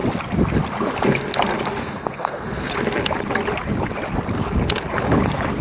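Paddle strokes and water splashing and slapping against the hull of a Vajda Supersonic K1 racing kayak on choppy water, with wind buffeting the microphone.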